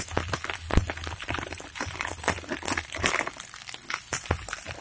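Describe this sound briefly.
A perforated metal spatula clinks and scrapes irregularly against an aluminium wok while stirring fried rice. A plastic seasoning sachet crinkles as it is shaken over the rice.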